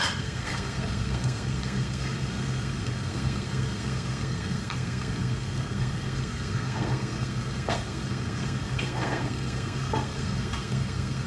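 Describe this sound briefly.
Chopped vegetables sizzling in a frying pan over a gas flame while a spatula stirs them.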